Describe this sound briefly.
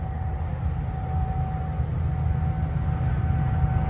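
Diesel-hauled freight train approaching, its low engine rumble growing steadily louder.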